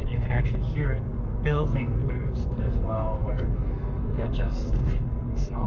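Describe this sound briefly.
Mini Cooper S turbocharged 2.0-litre four-cylinder engine heard from inside the cabin while driving, breathing through an aFe Power Magnum FORCE Stage-2 cold air intake with no cover fitted.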